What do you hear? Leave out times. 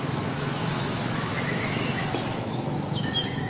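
Outdoor forest ambience: a steady high insect drone over a low, even rumble.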